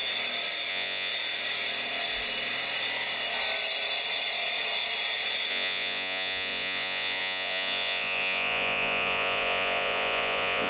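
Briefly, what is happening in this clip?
Electric masonry saw with a sliding tray, its blade running steadily as it cuts through a firebrick.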